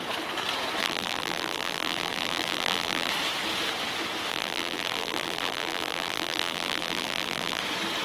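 Water gushing steadily from a tubewell's outlet pipe into a concrete tank, splashing and churning in the pool.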